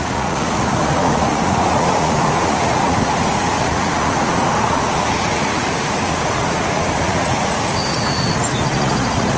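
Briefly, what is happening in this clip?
Steady rush of river water spilling over a low dam's weir, mixed with the hum of road traffic passing.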